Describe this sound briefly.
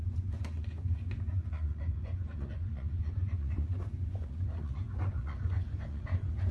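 Chow Chow puppy panting as it climbs carpeted stairs, with many small, irregular scuffs and clicks over a steady low hum.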